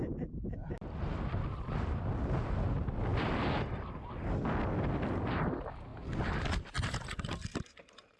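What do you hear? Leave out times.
Mountain bike ridden fast down a dirt trail, heard from a rider-mounted camera: a steady rush of wind and tyres on dirt.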